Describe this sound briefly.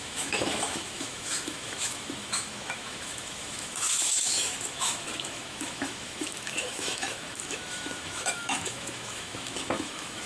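Metal spoon and fork clinking and scraping on ceramic plates while a man eats noodles and rice, in scattered clicks with a few busier clusters of clatter and short noisy mouth sounds of eating.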